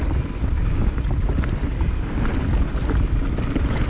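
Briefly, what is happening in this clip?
Wind buffeting the action camera's microphone over the rumble of mountain-bike tyres on a dirt trail during a fast descent, with scattered rattles and knocks from the bike on the rough ground.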